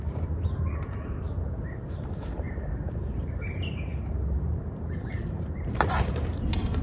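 Birds chirping, with short scattered calls over a low steady outdoor background. A sharp clink of cookware sounds about five and a half seconds in, and a brief louder rustle or clatter near the end.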